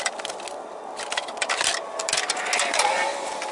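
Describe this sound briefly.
Wooden boards and thin slats being handled on a wooden trailer deck: scattered sharp knocks and clacks of wood set down and bumped together, with light scraping between them.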